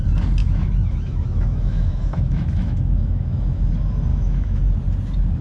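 Work boat's engine running with a steady low rumble, with a few light knocks over it.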